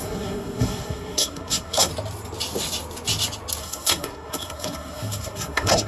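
Handling noise from work at a drilled hole in a steel boat deck: a few scattered knocks and clicks over a low steady hum.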